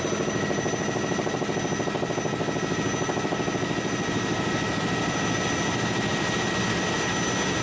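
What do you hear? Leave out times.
Helicopter in flight heard from inside the cabin: engine and rotor running steadily and loud, with a few constant high whines above the dense rumble.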